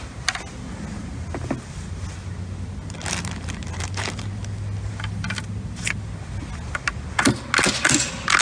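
Metal clicks and clacks from a Chassepot needle-fire rifle's bolt action being worked by hand as a cartridge is loaded: a few faint clicks, then four sharp clacks close together near the end.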